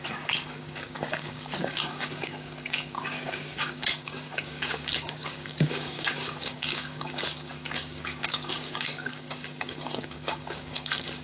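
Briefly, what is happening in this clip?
Two people biting into and chewing toasted bread sandwiches: irregular crunches and wet mouth clicks, close to the microphone, over a faint steady hum.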